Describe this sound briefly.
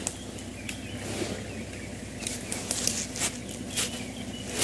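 Game-drive vehicle's engine running at idle, a steady low hum, with scattered clicks and crackles over it.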